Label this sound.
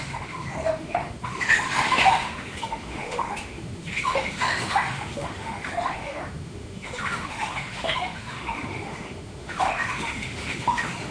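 bath water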